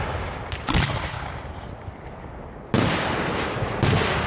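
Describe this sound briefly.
Aerial fireworks shells bursting.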